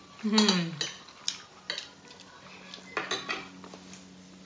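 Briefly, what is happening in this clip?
Metal forks and spoons clinking and scraping against ceramic plates in scattered, irregular strikes.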